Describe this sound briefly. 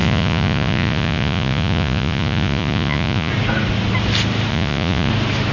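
Eurasian coots calling with a few short notes during a territorial chase on the water.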